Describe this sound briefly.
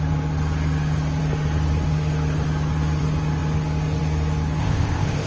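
Motorboat engine running steadily at speed while towing an inflatable tube, its drone holding an even pitch, over the rushing hiss of the wake.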